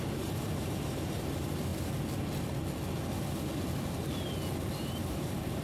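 Steady low roar of a large fire of burning vehicles being hosed down, the blaze and the water streams blending into one even rumble with no single event standing out.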